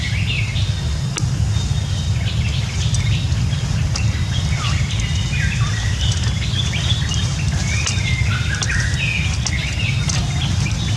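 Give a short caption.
Outdoor ambience: many short, high chirping calls scattered throughout over a steady low rumble, with a few sharp clicks.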